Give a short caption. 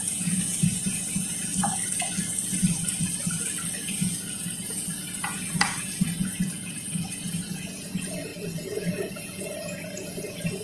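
Shrimp and onions sizzling and bubbling in sauce in a frying pan.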